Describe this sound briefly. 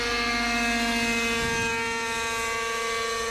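OS MAX 45 FSR two-stroke glow engine of a Hirobo Falcon 555 model helicopter running in flight. It makes a steady high-pitched buzz whose pitch drifts gently up and down as the helicopter flies out and comes back to a hover.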